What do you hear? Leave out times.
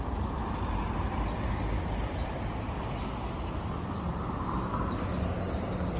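Street traffic: a steady low rumble of cars passing on the road.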